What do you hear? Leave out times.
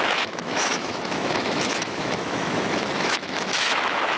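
Wind rushing over the microphone of a camera carried on a moving motorcycle, a loud steady roar of air that dips briefly a few times.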